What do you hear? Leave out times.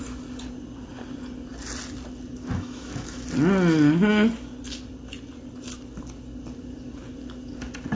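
A person eating ring-shaped oat cereal in milk: chewing and crunching, with light clicks of a metal spoon against the bowl.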